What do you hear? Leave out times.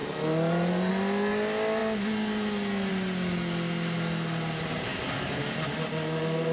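Suzuki GSX-R600 inline-four engine heard from onboard while lapping a circuit.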